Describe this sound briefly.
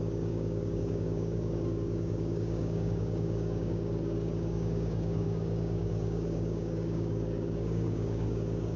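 Riverboat's diesel engine running steadily at cruising speed, heard from on board: a constant low hum made of several steady tones, with the rush of water and wind beneath it.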